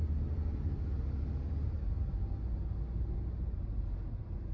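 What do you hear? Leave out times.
Low, steady rumble of a car's engine and tyres heard from inside the cabin in traffic.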